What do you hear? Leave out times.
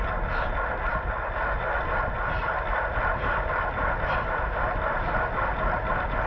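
Steady rush of wind and road noise on a GoPro camera carried on a bicycle ridden at race speed.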